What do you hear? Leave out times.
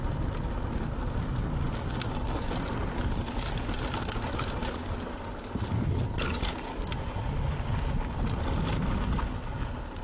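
Mountain bike rolling along a dry dirt singletrack: steady wind rumble on the action camera's microphone, with tyre noise on the dirt and scattered clicks and rattles from the bike over bumps.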